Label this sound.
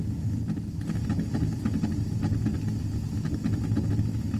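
water heater burner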